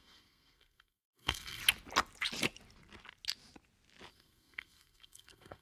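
Close-up mouth sounds of a person chewing a mouthful of fried fish and rice: a run of loud crisp crunches one and a half seconds in, then quieter wet chewing and smacking.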